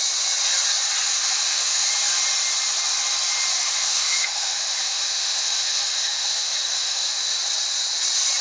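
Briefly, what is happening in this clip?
Large sawmill band saw running and ripping a wooden plank: a steady high hiss of the blade in the wood over a constant high tone.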